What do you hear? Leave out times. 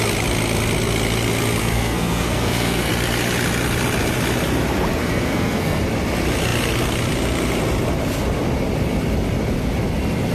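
Tractor diesel engine running steadily under way with a low, even hum, heard close up from the driver's seat.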